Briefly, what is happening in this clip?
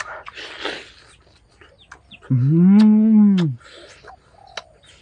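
Chewing and lip-smacking, a string of short wet clicks.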